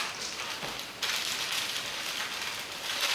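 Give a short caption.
Crackling rustle of a white bundle of paper being handled, in irregular bursts.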